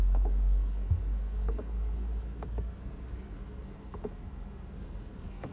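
Computer mouse button clicks, about six over the stretch, each a quick press-and-release pair of ticks, over a steady low electrical hum from the recording.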